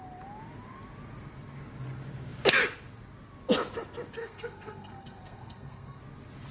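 A man breaking down crying: two sharp sobbing gasps about a second apart near the middle, followed by a few short broken sobs. Under it a faint distant siren wails slowly down and back up, twice.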